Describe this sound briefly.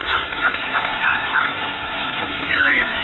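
Birds chirping.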